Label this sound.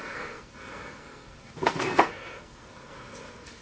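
breathing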